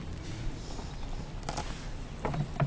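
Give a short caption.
A few scattered light knocks and scrapes as a plastic bin holding used engine oil is picked up and tipped, over a low rumble of wind on the microphone.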